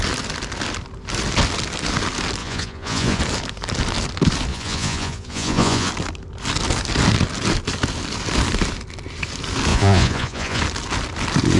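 Plastic poly mailer bags rustling and crinkling in an irregular run as a hand rummages through a bin full of them.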